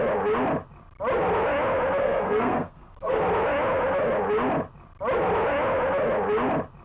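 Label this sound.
bear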